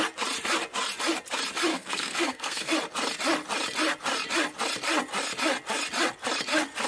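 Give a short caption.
Agawa Boreal21 folding bow saw cutting through an oak branch.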